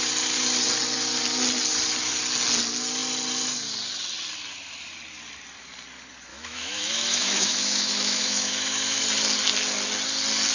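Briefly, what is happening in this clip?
String trimmer cutting grass at full speed.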